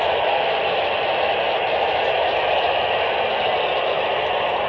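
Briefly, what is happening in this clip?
Handheld FM transceiver's speaker giving a steady hiss of open-squelch static, with no voice coming through from the AO-91 satellite downlink. The satellite signal is blocked, a sign the pass has dropped behind a wall at low elevation.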